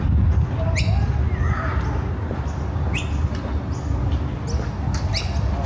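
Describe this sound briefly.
A bird giving five short, sharp calls that sweep quickly down in pitch, spaced unevenly through the stretch, over a steady low rumble.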